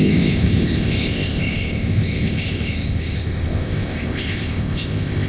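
Freight train of covered hopper cars rolling past close by: a steady, loud rumble of steel wheels on the rails that does not let up.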